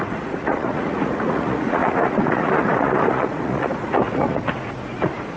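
A shovel scraping and striking dry, loose earth, in irregular crunching scrapes and knocks that come thickest midway through.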